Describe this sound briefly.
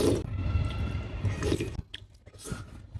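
Close-miked eating.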